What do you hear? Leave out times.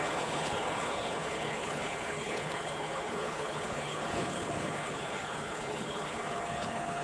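Steady drone of a moored warship's machinery and ventilation fans, heard on deck: an even rush of air with several steady hum tones.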